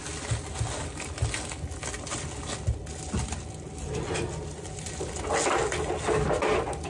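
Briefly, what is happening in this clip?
Plastic wrap crinkling and rustling as a log of cookie dough is pulled out of it, with scattered light knocks on the countertop.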